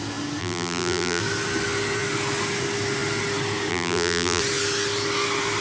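Henry (Numatic) cylinder vacuum cleaner running: its motor, just switched on, is still spinning up in the first second with a rising whine, then runs steadily with a loud rushing hiss. A sharp knock sounds near the end.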